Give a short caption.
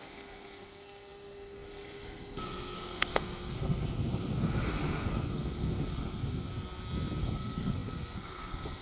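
Motor of a radio-controlled autogyro droning in flight overhead, heard as a steady whine of several held tones.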